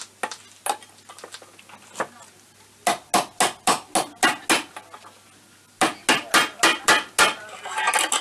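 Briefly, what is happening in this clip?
Hammer striking a tube used as a drift to drive the crankshaft oil seal into an MBK Spirit scooter's crankcase.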